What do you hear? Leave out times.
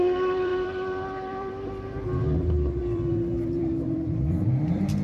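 Sportbike engines at a drag strip. First a bike's engine is heard far down the track, its pitch dropping as it fades and slows. After a sudden cut, a sportbike engine is held at high revs for a burnout, blips through several quick revs.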